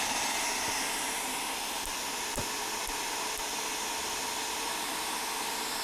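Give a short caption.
Electric food processor's motor running steadily with a whine, blending thin batter smooth to get rid of small lumps.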